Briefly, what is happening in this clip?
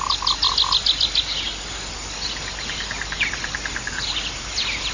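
Frogs and birds in a nature soundscape.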